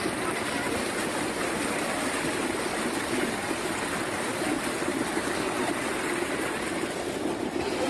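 Water gushing from an irrigation outlet pipe into a concrete channel: a steady rushing and splashing.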